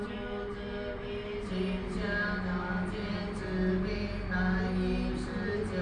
Sanmin St., Hualien City - Funeral
Funeral, Chanting voices, Traffic Sound
Binaural recordings
Zoom H4n+ Soundman OKM II
Hualien County, Taiwan, 24 February